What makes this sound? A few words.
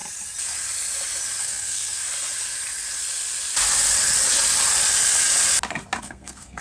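water spray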